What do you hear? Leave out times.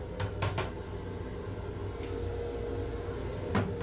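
Flush cycle of a Long Island Rail Road M7 railcar toilet: water sprays into the stainless-steel bowl in several hissing spells.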